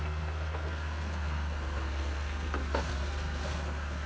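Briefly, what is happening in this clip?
Heavy diesel engine of earthmoving machinery running steadily under load, its revs slowly rising and falling, with a couple of sharp knocks.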